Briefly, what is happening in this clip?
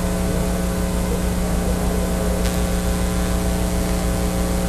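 Low steady electrical mains hum with faint hiss.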